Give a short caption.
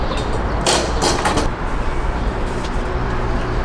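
Sharp clicks and knocks of cooking work at a street toast stall over a steady street rumble.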